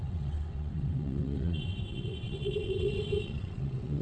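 Steady low rumble of road traffic, with a high-pitched tone sounding for about a second and a half a couple of seconds in.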